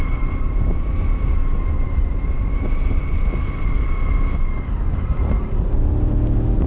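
Chevrolet Camaro driving, heard from inside the cabin: a steady engine and road rumble with a high whine that fades out about four seconds in. A deeper engine tone comes in near the end.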